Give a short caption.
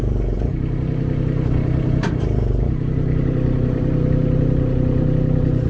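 Mini skid steer's diesel engine running steadily while its hydraulics open and close a log grapple.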